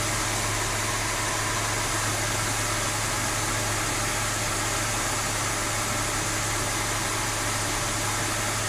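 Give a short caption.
Light aircraft's engine and propeller droning steadily, heard inside the cockpit, with a strong low hum and no change in power.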